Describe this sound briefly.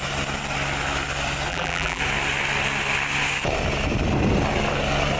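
Air-ambulance helicopter running with its rotors turning, a steady turbine and rotor sound.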